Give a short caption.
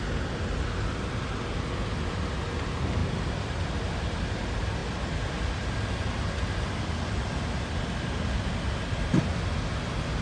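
City street background noise.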